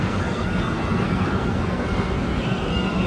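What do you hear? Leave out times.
Steady city traffic rumble heard from high above, with brief faint higher tones now and then.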